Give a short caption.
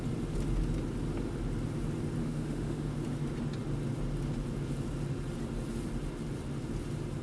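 Car driving on a snow-covered road, heard from inside the cabin: a steady low rumble of engine and tyre noise with a faint constant hum.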